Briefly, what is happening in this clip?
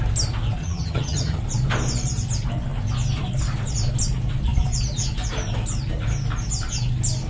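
A colony of small aviary songbirds chirping and twittering, with many quick, high, falling calls overlapping without pause. A steady low hum runs underneath.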